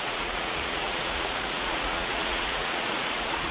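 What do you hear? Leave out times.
Fast mountain river rushing over rocks and small cascades.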